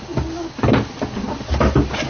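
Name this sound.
cat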